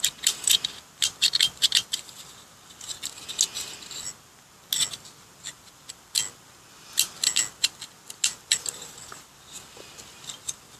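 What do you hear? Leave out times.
Hand tools and small parts handled on a workbench.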